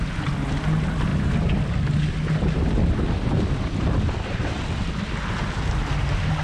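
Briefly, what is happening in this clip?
Wind buffeting the microphone and water rushing and splashing along the hulls of a Hobie 16 catamaran under sail, rising and falling with the gusts, with a low hum that comes and goes several times.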